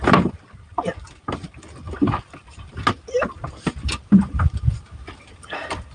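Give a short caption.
Irregular knocks, taps and thumps of fishing gear and hands against a small wooden boat's hull as a handline is worked.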